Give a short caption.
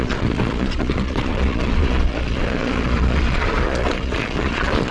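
Mountain bike riding down a rocky trail: tyres crunching and rolling over rock and gravel, with many sharp knocks and rattles from the bike over the bumps, and a low rumble of wind on the microphone.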